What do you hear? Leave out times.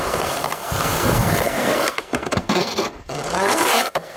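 Skateboard wheels rolling over concrete skatepark ramps, with several sharp knocks of the board spread through.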